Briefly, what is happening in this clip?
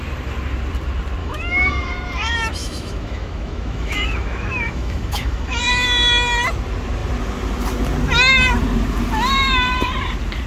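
Street cat meowing repeatedly.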